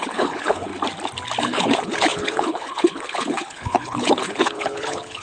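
Water splashing and sloshing in a tub as a hand scrubs a plastic toy under the surface, in many irregular small splashes. A short, louder pitched sound cuts in near the end.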